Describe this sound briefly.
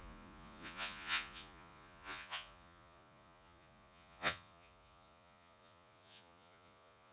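Plastic K'nex pieces clicking and snapping together as connectors are fitted onto a rod.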